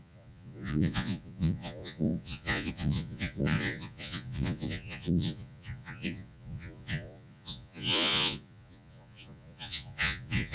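Typing on a computer keyboard: quick, irregular key clicks in bunches, as someone looks something up. About seven and a half seconds in there is one louder, short hissing sound, like a breath.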